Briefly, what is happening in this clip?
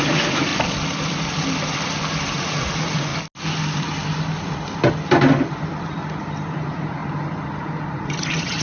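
Chicken masala sizzling in a pot while it is stirred with a plastic spoon; after a cut, the curry bubbles more quietly over a steady low hum, with a short splash of poured water and a few sharp knocks of the spoon against the pot.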